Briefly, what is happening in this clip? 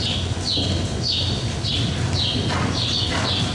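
A horse working under saddle on sand footing.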